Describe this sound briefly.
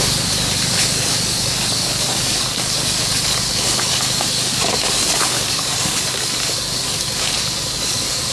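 Steady high-pitched hiss of forest ambience, typical of an insect chorus, with a few faint sharp crackles of dry leaves stirred as the macaques shift on the leaf litter.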